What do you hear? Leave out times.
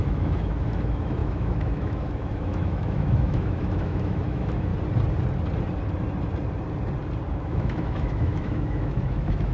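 International 9400 heavy truck's diesel engine and drivetrain, heard from inside the cab while driving on a dirt road.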